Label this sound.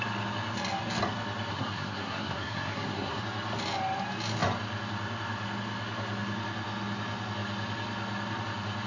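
roller machine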